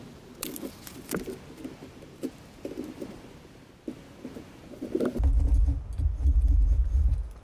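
Foil-faced sound-deadening mat being pressed onto a plywood panel. First comes light crinkling of the aluminium foil under the hands, with two sharp clicks in the first second and a half. From about five seconds in, a hand roller is run over it with a low rumble.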